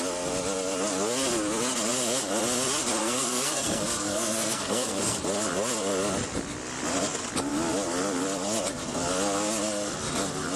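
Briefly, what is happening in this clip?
2011 KTM 250 XC two-stroke enduro motorcycle engine, heard from the rider's helmet, revving up and down constantly as the throttle is worked over rough gravel track.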